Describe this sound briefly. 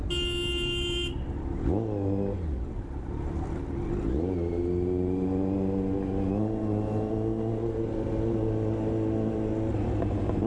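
Kawasaki Z900's inline-four engine running on the move, its pitch rising and falling with the throttle.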